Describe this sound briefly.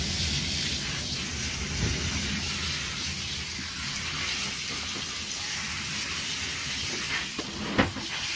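Water spraying from a handheld shower head onto a top-loading washing machine's removed stainless steel wash tub and plastic tub base, a steady hiss and splatter as the grime is rinsed off.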